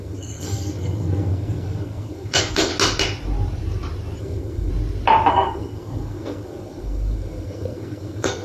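A small drinking glass clinking against the rim of a terracotta bowl as its contents are tipped in: a quick run of four clinks about two and a half seconds in, another about halfway, and two more near the end.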